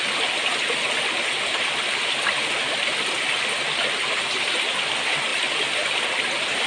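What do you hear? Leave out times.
Stream water running steadily, an unbroken rush of flowing water.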